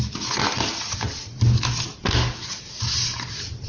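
Sheet of origami paper rustling as it is folded back and forth into fan pleats, with several short, sharp crinkles as the creases are pressed.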